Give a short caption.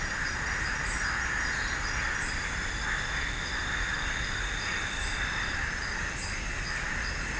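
Night insect chorus of crickets and other insects: a steady high-pitched hum and trilling.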